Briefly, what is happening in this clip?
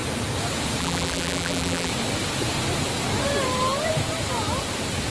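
A tall waterfall cascading down a rock face: a steady, even rush of falling water that holds the same level throughout.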